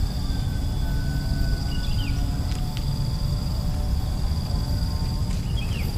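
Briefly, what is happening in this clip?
Outdoor ambience: insects droning in a steady high tone, with a bird giving three short chirps, over a low rumble.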